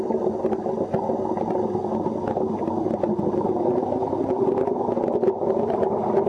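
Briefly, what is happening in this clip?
Water pouring into a pond and churning with bubbles, heard under water through a submerged camcorder's microphone.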